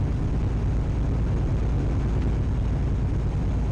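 Steady low drone of a 2015 Kenworth T680 semi truck heard from inside its cab while it drives at highway speed: engine and road noise running loud and even.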